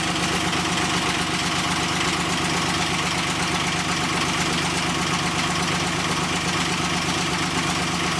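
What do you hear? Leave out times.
Yanmar 3T72HA three-cylinder diesel tractor engine running steadily near its lowest governed speed.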